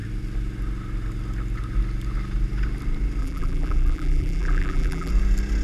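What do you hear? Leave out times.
Can-Am XMR ATV's V-twin engine running ahead on the tow rope, its pitch rising slowly as it speeds up, over a steady low rumble of a plastic trash can lid sliding over the snowy road.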